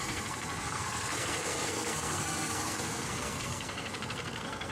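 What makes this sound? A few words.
drone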